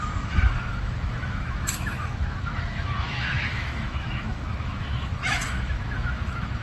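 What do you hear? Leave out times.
Birds calling in the background, scattered hoarse calls coming and going, over a steady low rumble of wind or handling on the microphone, with two sharp clicks.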